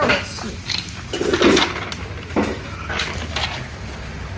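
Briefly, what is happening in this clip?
Young children's voices talking and murmuring indistinctly, with scattered light clicks and clatter as stickers are handled and pressed onto a cardboard disc.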